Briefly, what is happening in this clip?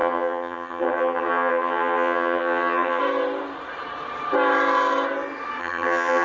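Freight locomotive air horn blowing the grade-crossing signal as the train reaches the crossing: two long blasts, a short one and a final long one held as the train enters the crossing. Before the horn starts, a steady high tone over a slowly rising rumble from the approaching train.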